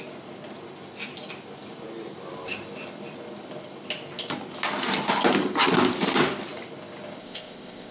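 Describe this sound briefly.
Kitchen tap running into a stainless steel sink while a scaled fish is rinsed and rubbed by hand to wash off loose scales, with small clicks and scrapes against the sink.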